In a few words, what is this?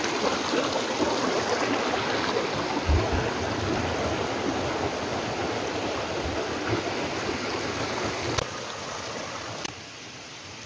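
stream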